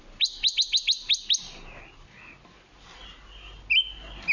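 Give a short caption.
Caged silver-eared mesia singing.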